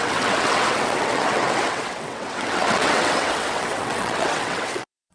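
Recorded ocean waves washing onto a beach: a steady rush of surf that swells and eases, cutting off suddenly about half a second before the end.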